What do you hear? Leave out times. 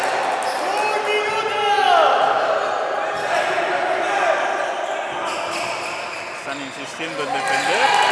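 Basketball game in an echoing sports hall: the ball bouncing on the court among players' and spectators' voices calling out.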